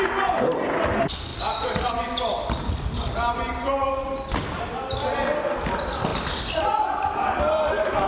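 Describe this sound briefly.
Live basketball game sound in a large, echoing sports hall: a ball bouncing on the hardwood court, with voices calling out on and around the court.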